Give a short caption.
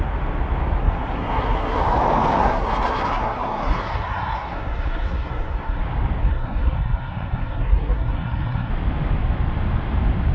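Boeing 737 airliner rolling out on the runway just after touchdown.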